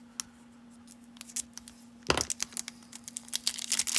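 Cellophane wrapper of a 1992 Topps cello pack being torn open. It is quiet with a few light ticks at first, then there is one sharp rip a bit over two seconds in, followed by dense crinkling of the plastic as the wrapper is worked off the cards.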